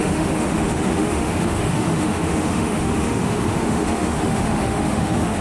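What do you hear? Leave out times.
Combine harvester running steadily while cutting wheat: a continuous drone of engine and threshing machinery.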